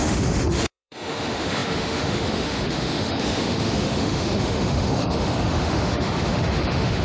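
Wind buffeting the microphone over the steady rush of rough surf. The sound drops out briefly about a second in, then resumes slightly quieter.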